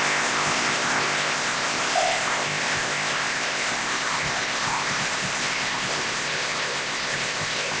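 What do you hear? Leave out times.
Water from an artificial rock waterfall fountain pouring over three stone ledges into its basin: a steady, even splashing rush.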